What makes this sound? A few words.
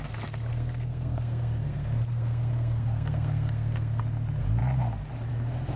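car engine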